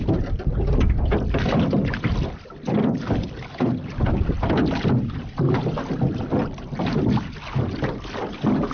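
Wind buffeting the microphone over water sloshing and splashing around a small boat, in irregular surges about once a second.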